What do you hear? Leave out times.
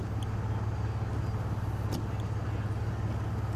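Car on the move, a steady low road rumble.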